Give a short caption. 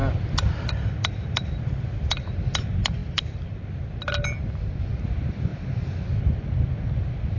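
Rock hammer tapping a small stone nodule on a rock ledge to split it open.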